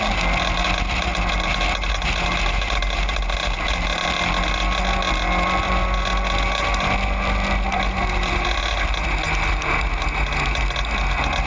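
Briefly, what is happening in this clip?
Caterham 7 race car's engine at racing speed.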